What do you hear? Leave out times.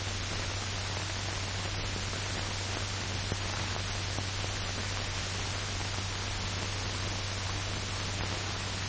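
Steady hiss and low hum of an old film soundtrack, with a few faint clicks and crackles. No narration or other sound.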